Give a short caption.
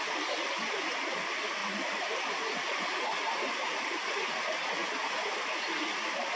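Flowing water babbling steadily, as from a stream or river running past.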